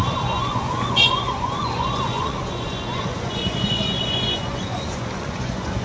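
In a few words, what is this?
siren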